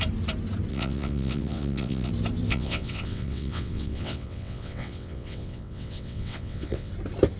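Small metallic clicks and ticks of lug nuts being threaded by hand onto a steel wheel's studs, irregular and light, with one slightly sharper click near the end. A low steady hum runs underneath.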